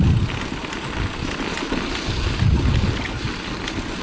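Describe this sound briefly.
Mountain bike rolling over a grassy forest track: tyre noise on the ground with small rattling clicks from the bike over the bumps, and wind buffeting the action camera's microphone in repeated low gusts.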